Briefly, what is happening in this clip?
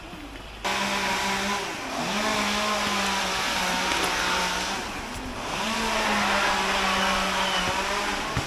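An engine running.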